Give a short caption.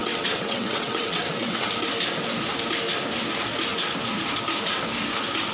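Two-colour offset printing machine running steadily while printing non-woven carry bags: a continuous, even mechanical rushing noise with a faint steady hum underneath.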